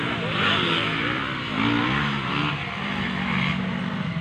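Motocross dirt bike engines running and revving on the track, their pitch rising and falling.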